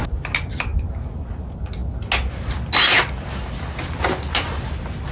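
Handling noise as a plastic 5-gallon bucket is tipped over onto its side in hay: a few light clicks and knocks, and a brief rustling scrape about two and a half seconds in, the loudest sound.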